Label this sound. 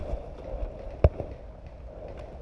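airsoft gun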